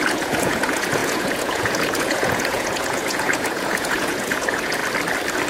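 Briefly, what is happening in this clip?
Steaming volcanic hot-spring pool.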